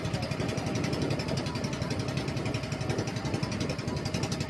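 Outrigger boat's (bangka) engine running steadily, with a rapid, even pulsing.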